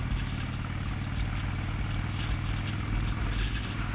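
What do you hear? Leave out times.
Motorcycle engine running steadily at cruising speed on the road, with rushing wind and road noise over it.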